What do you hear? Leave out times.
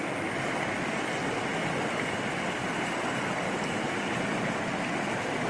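Steady rush of a shallow, rocky mountain river flowing over stones and small riffles.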